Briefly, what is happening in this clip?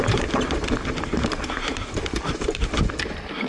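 Mountain bike rattling and knocking as it is ridden over rough, wet trail ground, with a dense, irregular clatter of tyre and frame impacts.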